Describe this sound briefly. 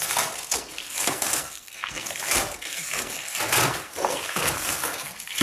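Shattered laminated windshield glass crunching and crackling as it is pried and cut out of the frame of a 1993 Honda Acty with a hand tool. The sound comes in irregular scrapes and crunches of uneven strength.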